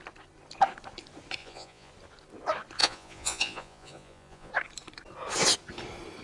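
Close-up eating sounds: people biting into and chewing soft food such as peeled boiled eggs and steamed buns, with scattered small wet clicks. A louder rushing sound comes near the end.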